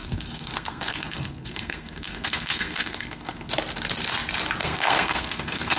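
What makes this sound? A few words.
card pack wrapper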